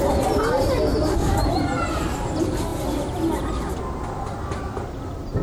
Court-St.-Étienne, Belgique - Collège Saint-Etienne schoolyard
Recording of the Collège Saint-Etienne schoolyard on a sunny morning. Initially there's near nothing, just some brief and tenuous rumors. Then, the ringtone is vibrating, the first child arrives in the courtyard. A diffuse sound is gradually increasing, a long time until the last voice.